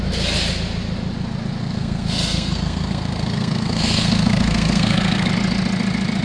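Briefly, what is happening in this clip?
Hyundai Santa Fe 2.2-litre four-cylinder turbo-diesel engine idling steadily.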